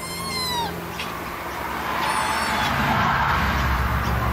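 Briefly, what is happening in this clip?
A kitten trapped under a plastic crate, meowing.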